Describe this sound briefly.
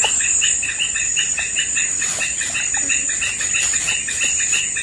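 Insect chorus.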